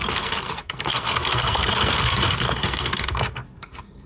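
A 22-needle plastic circular knitting machine being cranked round, its needles clicking rapidly like typing. The clicking stops about three and a half seconds in.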